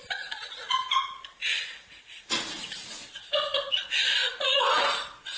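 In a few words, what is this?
laughter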